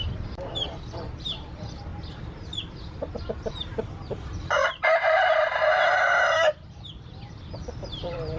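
A game rooster crows once about halfway through: a loud call about two seconds long that ends abruptly. Short low clucks come before it and after it, over repeated high chirps in the background.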